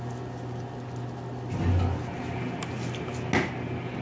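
Handling of a spice shaker over a baking dish: a soft low thump about halfway through and one sharp click about three and a half seconds in, over a steady low hum.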